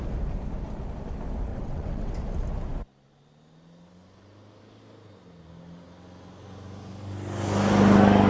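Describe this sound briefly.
Car road noise heard from inside the cabin, a steady rumble of tyres and engine on a gravel road.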